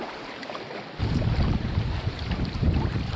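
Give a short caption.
Sea water splashing and lapping around a sea kayak, with wind rumbling on the microphone.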